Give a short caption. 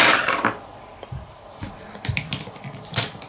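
Plastic K'nex pieces clicking and snapping as wing parts are pushed onto the connectors: an irregular run of sharp clicks with short handling rustles.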